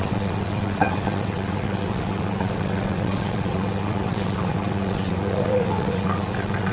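Milk poured from a saucepan into a glass over ice cubes, a faint trickling splash, under a steady low hum. A light click about half a second in.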